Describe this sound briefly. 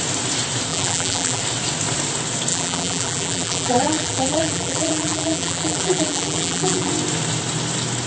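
Food frying in a nonstick frying pan, sizzling steadily.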